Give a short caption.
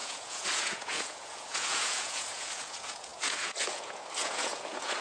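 Dry fallen leaves rustling and crunching as they are scooped by gloved hands into a cloth bag and tipped onto a shelter roof, with footsteps in the leaf litter.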